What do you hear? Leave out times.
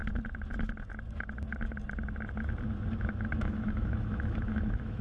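Cessna 182's engine and propeller heard from inside the cockpit, running steadily while the plane rolls over a grass strip.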